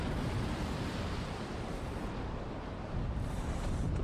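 Wind buffeting the microphone in gusts, over the wash of surf breaking on the rock ledge.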